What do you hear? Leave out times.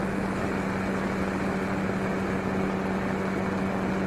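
Sig Senior radio-controlled model airplane's motor and propeller running steadily at a constant pitch, heard close up from a camera mounted on the plane, over a steady rush of air.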